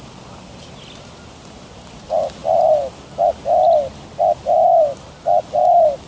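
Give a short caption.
Spotted dove cooing.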